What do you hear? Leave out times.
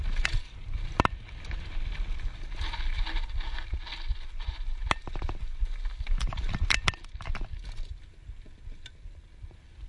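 A Scott full-suspension mountain bike ridden fast over a dirt singletrack, heard from a handlebar-mounted GoPro. There is a constant low rumble of tyre and trail vibration and wind on the camera, with frequent sharp knocks and rattles from the bike's frame, chain and suspension as it hits roots and bumps.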